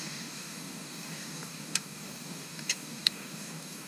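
Low, steady background noise on open water, with a few sharp ticks a little past one and a half, two and a half and three seconds in.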